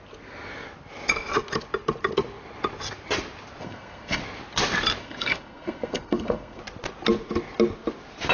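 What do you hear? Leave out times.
Irregular metal knocks, clinks and short scrapes from a bar levering a Ferguson 23C diesel's cast-iron cylinder head up off its studs, the head catching on the studs as it lifts.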